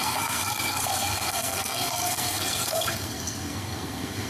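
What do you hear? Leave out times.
Water poured from a glass jug into an empty stainless steel pressure cooker.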